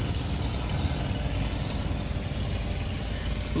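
Steady low rumble of a car's engine and road noise heard from inside the cabin while riding, with a voice starting near the end.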